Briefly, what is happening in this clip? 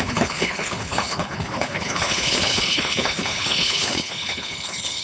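Belt-driven bench grinding wheel running with a rattling clatter.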